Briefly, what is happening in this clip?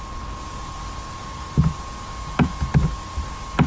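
Computer mouse button clicking: about a dozen short sharp clicks at uneven intervals as strokes are drawn with the mouse. A faint steady whine runs underneath.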